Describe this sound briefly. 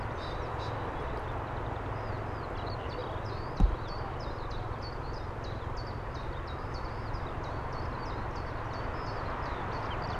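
Songbirds chirp throughout over the steady distant whine and rush of a Gulfstream G600's jet engines on the runway.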